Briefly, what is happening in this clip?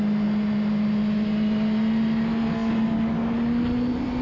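Motorcycle engine idling steadily.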